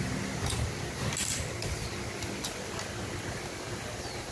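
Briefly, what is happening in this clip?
Handling noise from the opened plastic case and circuit board of a Sony CFS-1133S cassette boombox, as it is taken apart by hand. A low rumble of hands on the parts is broken by about half a dozen scattered sharp clicks and taps of plastic and metal.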